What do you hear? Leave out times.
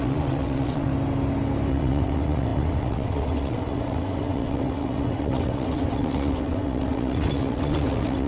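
Diesel engine of a MAN NL223 (Lion's City) city bus idling, heard from inside the cabin.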